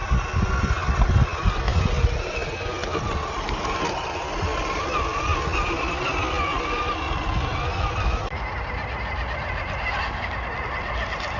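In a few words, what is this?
RC car motor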